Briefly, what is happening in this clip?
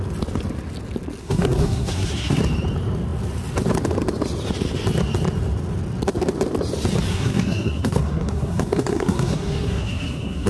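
Mascletà firework barrage: a dense, continuous rumble and crackle of firecrackers and bangs.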